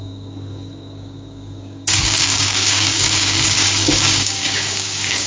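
Sliced onion sizzling in hot oil in a frying pan while a wooden spatula stirs it, with a couple of light knocks. The sizzle starts suddenly about one and a half seconds in, after a quieter stretch with a low hum.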